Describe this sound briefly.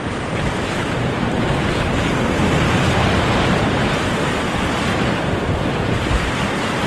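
Whitewater rapid rushing and splashing around a kayak, heard close at water level, with wind buffeting the microphone.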